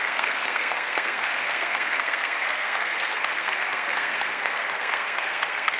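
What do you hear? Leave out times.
Large congregation applauding: a dense, steady clapping.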